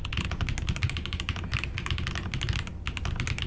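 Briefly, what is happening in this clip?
Fast continuous typing on a FancyAlice66c mechanical keyboard with factory-lubed WS Heavy Tactile switches, a POM plate with plate foam, and GMK Villanelle keycaps. Keystrokes run in a dense stream broken by a few short pauses.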